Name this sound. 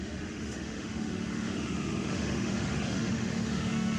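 vehicle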